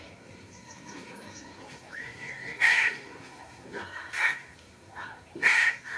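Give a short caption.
Crows cawing.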